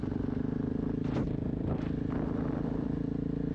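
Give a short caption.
ATV engine running steadily under way, its pitch shifting a little with the throttle, with a few sharp knocks as it crosses the rutted dirt road.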